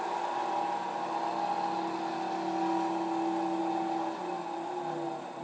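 DoAll 36-inch vertical bandsaw running in low gear, a steady mechanical hum with a whine from its drive and moving blade. About four seconds in, the tone shifts a little and the level drops slightly while the variable-speed dial is being turned.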